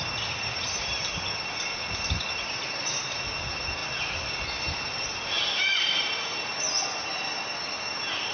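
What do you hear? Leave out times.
Outdoor ambience: a steady high insect drone, scattered short chirps, and a low rumble underneath.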